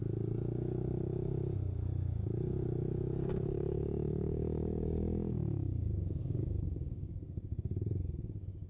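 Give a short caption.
Yamaha R15 V3's single-cylinder engine, through an aftermarket exhaust, pulling at low speed. The engine note eases off and picks up again several times as the throttle is closed and reopened.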